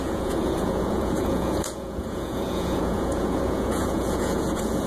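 A single sharp tap about two seconds in, as a carbon-steel nakiri's edge meets a bamboo cutting board at the end of a tomato slice. It sits over faint, steady background noise.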